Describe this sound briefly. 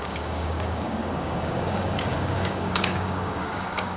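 Small irregular metal clicks and taps as new brake pads and a retaining pin are worked into a Suzuki DR650's rear brake caliper.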